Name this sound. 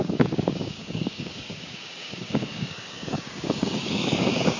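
smoke bomb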